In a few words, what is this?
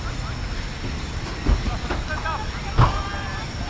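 baseball pitch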